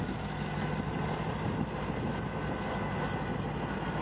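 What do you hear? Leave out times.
GM G12W diesel-electric locomotive's EMD two-stroke V12 engine running steadily as it shunts slowly past at close range.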